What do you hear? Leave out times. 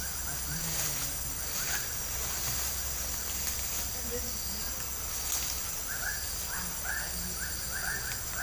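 A steady, high-pitched insect chorus, with runs of quick, short chirps now and then and a few sharp clicks.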